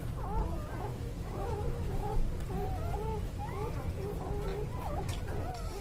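Newborn puppies squeaking and whimpering as they nurse, a continuous chorus of many short, overlapping squeals that rise and fall in pitch.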